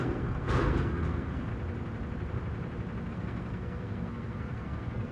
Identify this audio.
VEHMisc garbage truck collecting stuff tk SASSMKH8020
A truck arrives to pick up the garbage/recycling. It empties the bins and then drives away.
Microphones: Sennheiser MKH 8020 in SASS
Recorder: Sound Devices 702t
bang, city, crash, engine, field-recording, garbage, life, loud, metal, noise, street, truck, urban